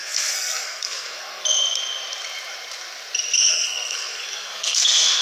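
Indoor tchoukball play: a few sharp knocks of the ball near the start, then three high squeaks of about half a second each, the last the loudest, typical of shoes on the sports hall floor.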